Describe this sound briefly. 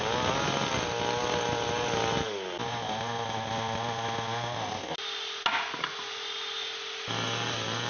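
Chainsaw cutting into a wooden stump.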